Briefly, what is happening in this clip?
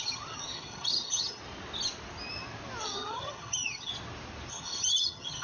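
Rainbow lorikeet chirping and screeching in short high calls.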